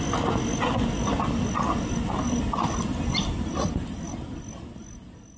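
Footsteps and rustling through grass, irregular soft knocks that grow fainter as the walker moves off. Behind them an insect chirps steadily, a high-pitched pulse about twice a second. The whole sound fades out near the end.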